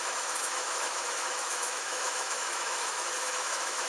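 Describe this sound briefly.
1981 Dainichi SHB gap-bed engine lathe running steadily on its 15 hp main drive motor, with the carriage on power feed and the tool taking a turning cut on a bar.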